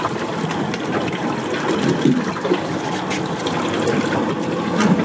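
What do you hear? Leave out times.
Sea water lapping against the side of a boat, a steady wash of water noise.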